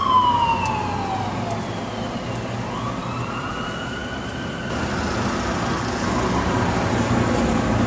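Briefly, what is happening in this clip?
Emergency-vehicle siren wailing in three slow sweeps, each rising quickly and falling away slowly.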